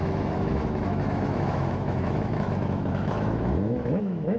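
Motorcycle engine running steadily. From about three and a half seconds in, a pitched engine note rises and falls again and again, like a throttle being blipped.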